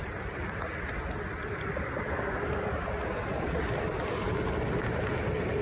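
Steady rushing noise of riding a Onewheel: wind on the microphone and the tyre rolling, with a faint hum from the hub motor that rises slightly near the end.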